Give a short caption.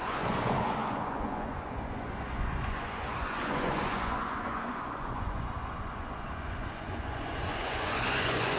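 Road traffic: several cars passing one after another, each swelling and fading.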